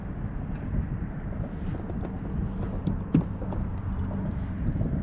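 Low steady rumble of wind and water on a kayak, with a faint steady hum under it and scattered light clicks; one sharper click about three seconds in.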